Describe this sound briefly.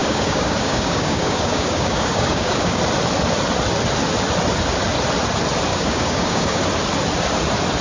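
Floodwater rushing steadily out of a storm culvert and over its rocks.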